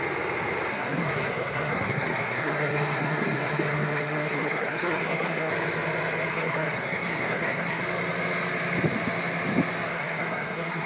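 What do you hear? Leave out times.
Loaded log truck's diesel engine running as it turns around.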